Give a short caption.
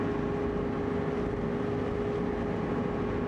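Tour boat's engine running with a steady hum, heard from the stern over the churning wake, with wind on the microphone.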